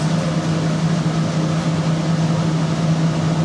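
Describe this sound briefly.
Steady low drone of kitchen machinery, with a strong hum and a fainter hum an octave above it over an even rushing noise.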